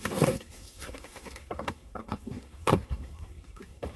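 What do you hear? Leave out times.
Hands mixing and kneading carp paste bait in a plastic bowl: irregular soft pats, squeezes and clicks.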